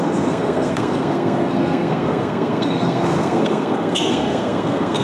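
Steady rush of a large drum fan, with a few sharp basketball thuds and short high sneaker squeaks on the hardwood floor.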